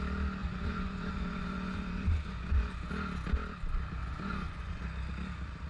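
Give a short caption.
Honda CRF250R single-cylinder four-stroke dirt bike engine heard from the rider's helmet.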